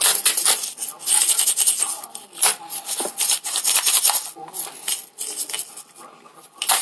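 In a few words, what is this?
rice shaker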